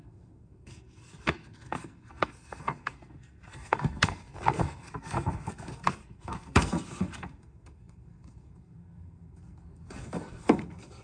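Handling noise: a stiff paper shopping bag being rustled and crinkled, with a run of sharp taps and knocks. Later comes a quieter rustle of cloth with one sharp thunk.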